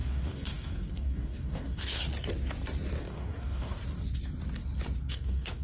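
Plastic medical packaging handled by gloved hands while an IV is placed: short crinkles and a tearing, peeling sound, strongest about one and a half seconds in, with a few light clicks near the end, over a steady low hum.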